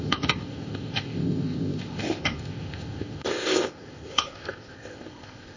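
Chopsticks clinking against a ceramic bowl several times, each clink with a short ring. About three and a half seconds in comes a loud slurp of instant noodles.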